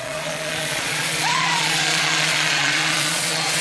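Racing mini-motorcycle engines buzzing at high revs; the pitch sinks slowly in the first second, then rises and falls again a little later as the sound swells, like a bike coming off the throttle into a corner and revving out of it.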